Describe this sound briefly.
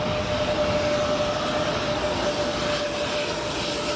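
Fokker 50 twin-turboprop flying low overhead on approach, its propellers and engines giving a steady droning tone that grows louder.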